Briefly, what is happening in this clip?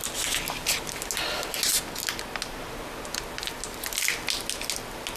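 Close-miked crinkling and crackling of plastic and foil candy-bar wrappers being handled and torn open, mixed with crunchy bites and chewing of chocolate bars.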